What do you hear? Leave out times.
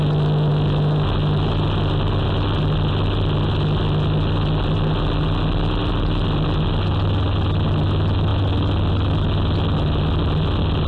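J-3 Kitten ultralight's engine and propeller running steadily in cruise flight, a constant low engine drone with heavy air rush over the wing-mounted camera.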